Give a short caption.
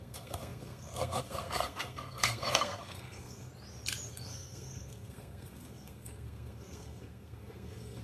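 Knife and fork cutting grilled beef on a glass plate, the blade scraping and clinking against the glass in several spells of quick back-and-forth strokes.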